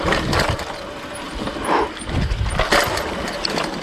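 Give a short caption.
Mountain bike rolling over a muddy, rutted trail: irregular knocks and rattles from the bike and its tyres bumping through the mud.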